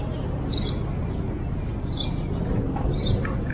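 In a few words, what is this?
bird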